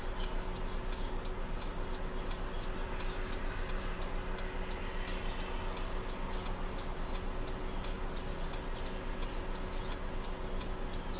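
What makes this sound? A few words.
turn signal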